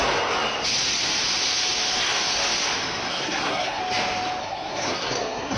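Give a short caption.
Pneumatic container leak-testing machine running, with glass bottles knocking and clinking along the conveyor and the test heads clacking in quick, irregular knocks.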